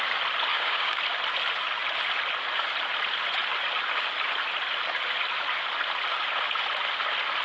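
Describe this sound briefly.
Steady, dull hiss of trail-camera audio with no distinct events.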